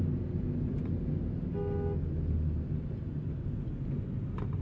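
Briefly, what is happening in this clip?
Car engine and road noise heard from inside a moving car: a steady low drone whose engine note shifts a little as the car drives on.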